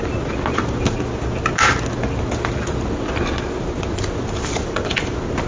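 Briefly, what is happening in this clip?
Light clicks and plastic rustling as cards are slid into the plastic pocket pages of a ring binder.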